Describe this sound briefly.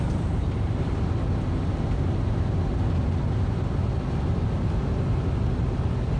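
Steady low rumble of a Freightliner Cascadia semi truck's engine and road noise, heard from inside the cab while it drives along a highway.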